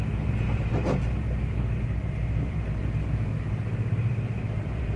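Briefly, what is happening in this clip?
John Deere 6120 tractor's diesel engine running steadily under mowing load, a constant low drone.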